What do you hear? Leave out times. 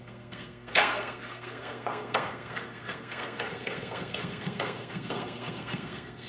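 A brush wet with lacquer thinner scrubbing bare steel car body panels.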